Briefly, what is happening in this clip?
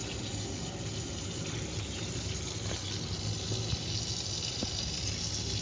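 Kitchen tap running steadily, the stream splashing onto a blue crab in a stainless steel sink as it is rinsed of sand and gunk, with a few light knocks from handling.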